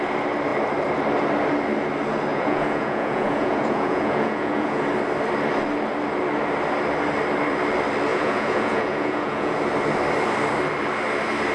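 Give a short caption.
Four-engine turboprop of a KC-130J Hercules tanker running as it taxis: a loud, steady propeller drone with a steady high turbine whine over it.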